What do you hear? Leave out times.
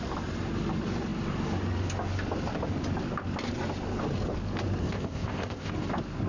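Boat's outboard motor running with a steady low drone while the boat is under way, with frequent irregular sharp knocks over it.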